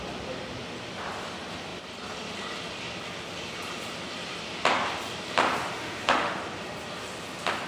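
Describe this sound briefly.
Kitchen knife cutting a potato on a chopping board.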